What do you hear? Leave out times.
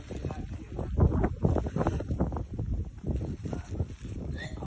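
Indistinct voices close to a phone microphone, with a rumbling noise on the microphone underneath.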